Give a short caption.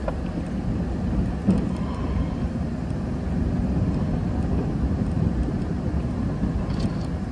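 Car rolling slowly over an unpaved dirt road, heard from inside the cabin: a steady low rumble of engine and tyres, with a few knocks and rattles.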